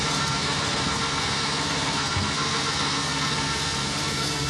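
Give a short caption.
Mobile milking system's pump running steadily while the milking equipment is being washed: a constant mechanical drone with a steady high whine.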